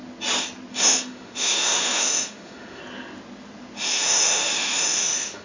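A person blowing through a drinking straw onto wet full-strength alcohol ink: two short puffs, then two long steady blows.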